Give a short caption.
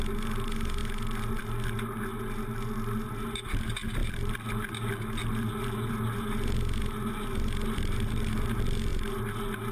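Wind buffeting the microphone of a handlebar-mounted camera on a moving bicycle: a loud, steady rumble with a low hum, and short rattles and clicks from the bike jolting over the road surface.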